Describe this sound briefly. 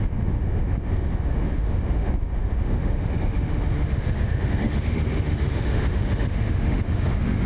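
Motorcycle riding noise heard from a camera on a moving cruiser: a steady low engine rumble mixed with wind on the microphone.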